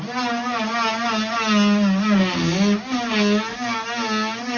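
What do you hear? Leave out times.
Dremel Multi-Max oscillating multi-tool running under high load while its aggressive blade cuts into 3/4-inch plywood.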